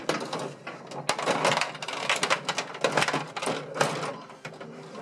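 Gretzky rod-operated table hockey game in fast play: control rods being pushed, pulled and spun, rattling in their slots, with plastic players and puck clacking against each other and the boards in a dense run of sharp clicks and knocks.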